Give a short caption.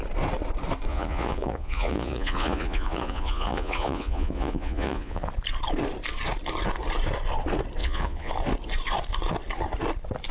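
Close-miked crunching and chewing of shaved ice, eaten by the spoonful.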